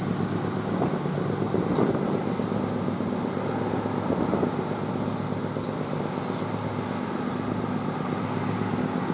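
Steady low machinery drone of a large warship and the harbour tug at her bow under way, a constant hum with no change in pitch.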